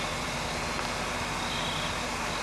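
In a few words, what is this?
rooster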